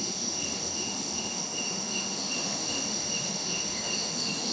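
Night insects such as crickets calling: a steady high-pitched trill, with another chirp repeating evenly about two or three times a second.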